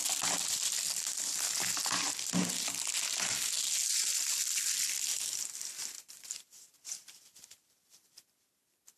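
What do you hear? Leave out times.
Plastic shrink-wrap being torn open and peeled off a Blu-ray case.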